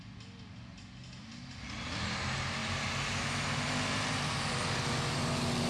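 Two Formula Offroad drag cars idling with a rumble at the start line. About one and a half seconds in, both launch at full throttle and the engine noise jumps to a loud, steady blare that holds to the end.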